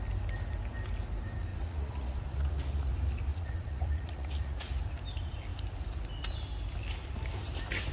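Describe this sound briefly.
Forest ambience dominated by a steady, high-pitched insect drone, with short chirps and scattered small clicks over a low rumble.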